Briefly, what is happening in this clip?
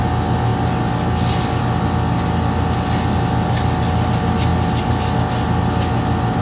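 Steady appliance hum with several low tones throughout. On top of it, a wooden spatula scrapes and clicks lightly against a metal baking tray as it lifts mini pizzas off.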